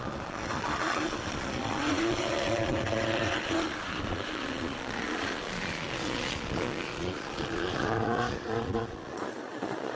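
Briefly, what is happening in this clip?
Two drift cars sliding in tandem: engines revving up and down with tyre squeal and skidding noise, and a long steady tyre squeal in the later part.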